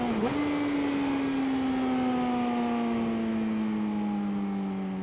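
Motorcycle engine running under way. Its note dips briefly about half a second in, then falls slowly in pitch as the bike slows.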